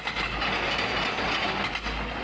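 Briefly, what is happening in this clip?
Epiroc (Atlas Copco) hydraulic breaker on a Volvo 210 excavator hammering rock in rapid, continuous blows, over the excavator's diesel engine. The hammering eases off briefly several times between bursts.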